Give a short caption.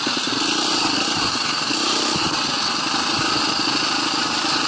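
125cc motorcycle running as it is ridden.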